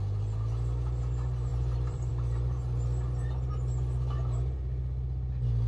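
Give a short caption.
Komatsu D20P bulldozer's diesel engine running steadily.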